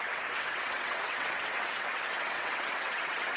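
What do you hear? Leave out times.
Audience applauding, a dense, steady clapping that keeps up without a break.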